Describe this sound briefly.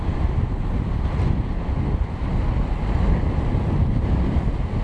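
Steady wind noise buffeting a helmet-mounted camera's microphone as a road cyclist rides at race pace in a group.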